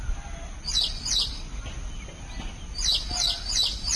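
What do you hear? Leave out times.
A bird calling.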